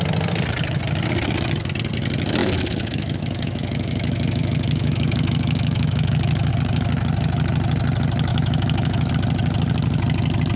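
Harley-Davidson V-twin motorcycle engine running as the bike is ridden slowly, with a short rev about one and a half to two and a half seconds in, then settling into a steady idle.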